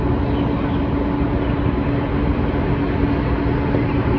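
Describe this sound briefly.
A steady mechanical hum over a constant low rumble, holding level without a break.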